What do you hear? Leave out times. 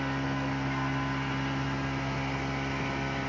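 Speedboat engine running steadily at cruising speed, an unbroken hum, with the rush of water past the hull.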